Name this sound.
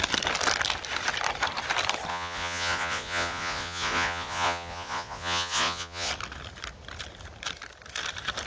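plastic bag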